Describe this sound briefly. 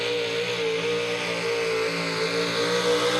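A 4x4 pulling truck's engine at full throttle dragging a pulling sled.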